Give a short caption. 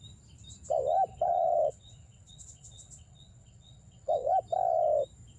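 Spotted dove (tekukur) cooing loudly.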